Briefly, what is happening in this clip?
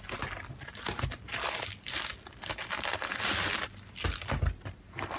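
Plastic packaging crinkling and rustling on and off as rolled diamond painting kits in plastic sleeves and mailer bags are handled and laid out.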